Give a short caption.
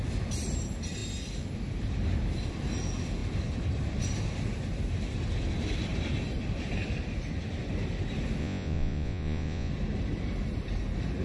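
Freight train cars rolling past close by: double-stack intermodal well cars.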